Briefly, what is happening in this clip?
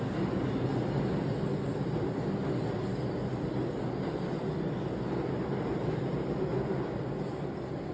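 New York City subway train running through an underground station.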